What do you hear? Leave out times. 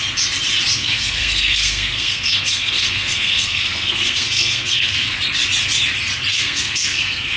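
Budgerigars chirping, chattering and squawking without a break, a busy stream of quick high chirps.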